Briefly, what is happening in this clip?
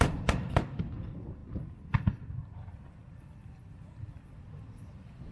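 Aerial firework shells bursting.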